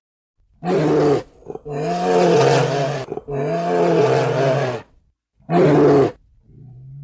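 Brown bears roaring as they wrestle: five calls with short gaps, the two in the middle long and rising then falling in pitch, the last one quieter and lower.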